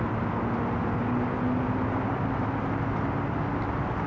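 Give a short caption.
Steady outdoor city noise: a continuous rumble of distant road traffic, changing slightly at two cuts.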